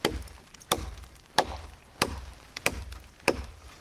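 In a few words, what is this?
knife chopping wood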